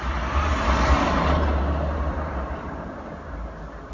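A road vehicle passing close by, heard from inside a stationary car: its engine rumble and tyre noise swell and then fade away over about two to three seconds.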